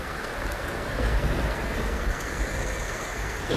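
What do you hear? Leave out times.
Heavy rain pouring steadily.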